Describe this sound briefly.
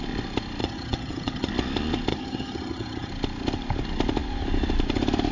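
Off-road motorcycle engine running, its pitch rising and falling with the throttle, with many sharp clattering ticks over it. It grows louder.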